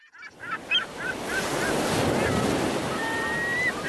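Seagulls calling over steady surf and wind, fading in at the start: a run of short, bending cries in the first two seconds, then one long drawn-out call about three seconds in.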